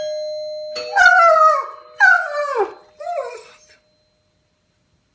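A two-note doorbell chime rings. About half a second in, a German Shepherd howls at it in three calls, each falling in pitch, the last one shortest.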